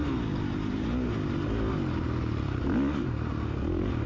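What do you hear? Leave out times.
KTM motocross bike engine revving hard and easing off over and over as it is ridden around a dirt track, heard close up from a camera on the bike. The pitch climbs and drops many times, with no let-up in loudness.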